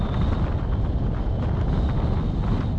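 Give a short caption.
Steady wind buffeting on the microphone over the rumble of a moving road vehicle.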